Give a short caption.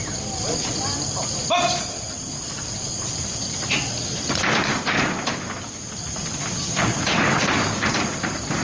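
A steady, high-pitched chorus of night insects runs under ringside spectators' voices and shouts, which swell several times.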